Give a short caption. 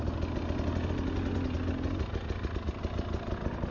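Two-stroke single-cylinder engine of a KTM 300 EXC TBI enduro dirt bike running at low revs with a rapid, even firing beat.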